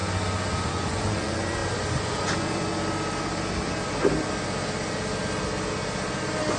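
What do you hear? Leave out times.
Komatsu PC600LC-8 crawler excavator's diesel engine running steadily under hydraulic load, with a steady hydraulic pump whine over the engine hum as the upper structure slews and the boom and bucket move. About five sharp clanks come at intervals through it.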